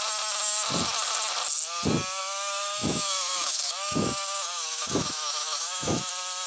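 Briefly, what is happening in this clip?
Homemade scroll saw running and cutting a pine board along a traced curve: a steady buzzing whine whose pitch wavers as the feed loads the blade.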